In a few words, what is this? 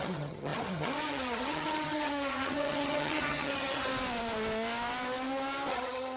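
race car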